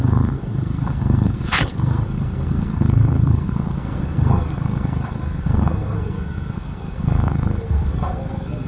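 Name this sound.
cat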